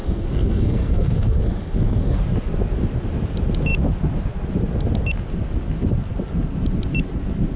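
Wind buffeting the microphone of a camera on a parasail rig in flight: a steady, gusting low rumble, with a few faint ticks.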